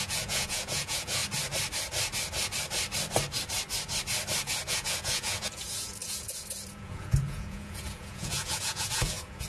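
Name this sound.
sanding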